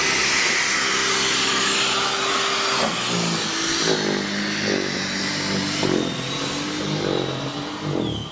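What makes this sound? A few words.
snow thrower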